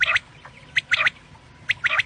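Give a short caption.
Quail (batair) calling.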